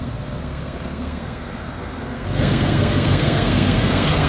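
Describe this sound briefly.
Diesel trucks and traffic passing at a road junction.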